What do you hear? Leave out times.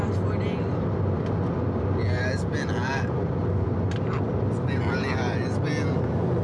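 Steady road and engine noise inside a moving car's cabin.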